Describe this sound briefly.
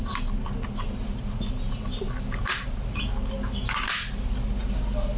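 Screwdriver and handling noises from an induction cooktop's circuit board as it is unscrewed and lifted: scattered light clicks and taps.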